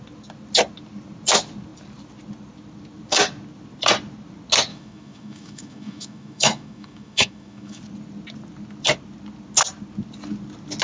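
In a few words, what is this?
slime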